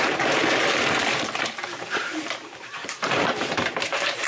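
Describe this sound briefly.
Shopping bags being handled and unpacked on a table: a dense rustling and crinkling of plastic carrier bags.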